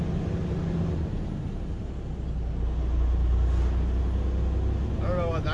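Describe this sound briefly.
The diesel engine of a loaded tractor-trailer heard from inside the cab, a steady low drone over road noise that rises and falls several times with engine speed on a winding mountain road.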